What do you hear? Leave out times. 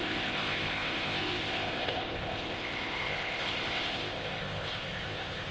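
Car engine running at a fast, steady cold idle.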